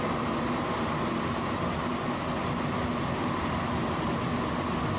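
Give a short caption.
Montreal Metro AZUR (MPM-10) rubber-tyred train running at speed through a tunnel, heard from inside the car: a loud, steady rumble of tyres and running gear with a constant hum over it.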